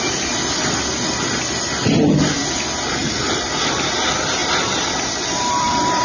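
Handheld electric Wagner paint sprayer running and spraying paint, a steady hiss throughout. A brief louder low rumble comes about one and a half seconds in.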